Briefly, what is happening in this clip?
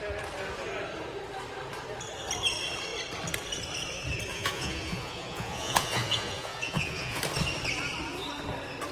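Badminton play: rackets striking the shuttlecock and shoes working on the court floor, a string of sharp clicks and knocks.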